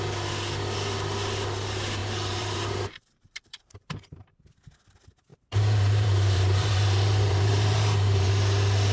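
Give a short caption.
Wood lathe running with a steady low motor hum while a skew chisel planes a spinning spindle blank, shavings hissing off the wood.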